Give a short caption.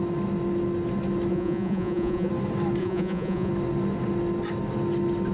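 Cabin noise of an Airbus A321 taxiing, its IAE V2500 turbofans at idle.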